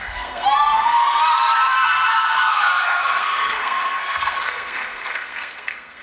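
Banquet audience applauding, joined by long held cheers from several voices. It swells about half a second in and fades toward the end.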